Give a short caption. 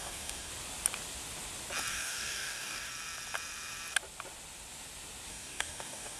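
Outdoor ambience.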